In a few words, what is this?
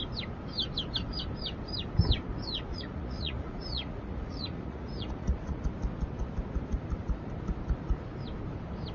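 chick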